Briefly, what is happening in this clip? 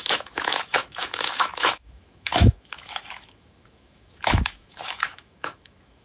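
Hands squeezing, pressing and poking sticky slime with fruit-slice pieces mixed in, making clusters of wet crackling and clicking pops, with a few sharper single pops.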